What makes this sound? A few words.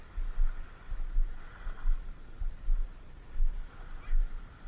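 microphone noise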